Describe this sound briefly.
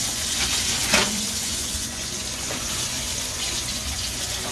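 Kitchen faucet running steadily into a stainless steel sink while a cured pork butt is rinsed of its dry cure under the stream.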